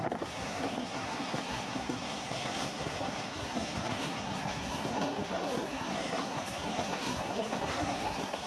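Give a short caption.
Passenger train running on the rails: a steady, loud rumble and rattle of the carriages with scattered clacks from the wheels.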